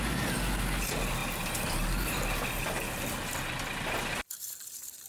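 Heavy truck engine running with a deep rumble, cutting off abruptly about four seconds in and leaving only faint background noise.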